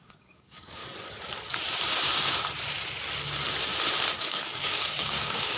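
Dry grass and brush rustling and crackling as hands push through and part it, rising about a second in and then running on steadily.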